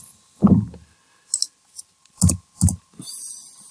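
A few separate computer keyboard keystrokes, with a louder pair about two and a half seconds in, followed by a faint hiss near the end.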